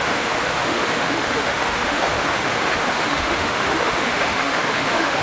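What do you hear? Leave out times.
Steady rushing outdoor ambience.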